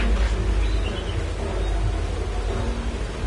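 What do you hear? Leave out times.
Metal parts being handled on a workbench.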